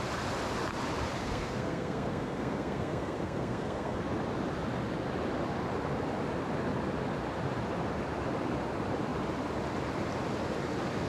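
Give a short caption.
Small mountain creek running, a steady rush of water.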